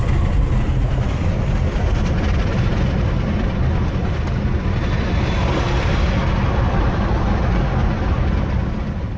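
Steady low rumble with a rush of air, from a car driving with its side window open alongside a Union Pacific diesel locomotive and track inspection car. It swells a little midway and eases off near the end.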